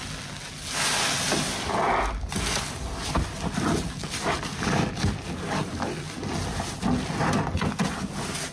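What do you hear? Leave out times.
Large sponges soaked in sudsy dish-soap water being squeezed, kneaded and wrung by hand in a basin.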